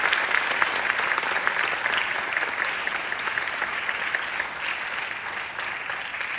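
Audience applauding, the clapping easing off slightly over the last few seconds.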